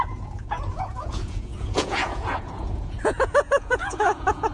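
Dogs yelping and barking while play-fighting. From about three seconds in comes a quick run of short, high-pitched yaps, about six a second.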